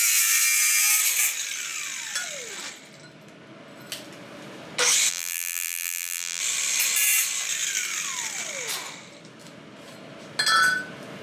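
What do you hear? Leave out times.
Cordless angle grinder cutting through a metal exhaust pipe.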